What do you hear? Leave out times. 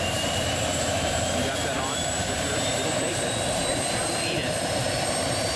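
Turbine helicopter running up on the ground with its main rotor turning. Its high whine rises slowly and steadily in pitch over a steady roar as the turbine spools up before take-off.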